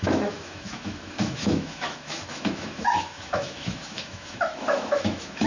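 Young Drentsche Patrijshond puppies, about two and a half weeks old, giving short high squeaks and whimpers while they toddle and tumble over each other. Several squeaks come close together near the end, and soft thumps are mixed in.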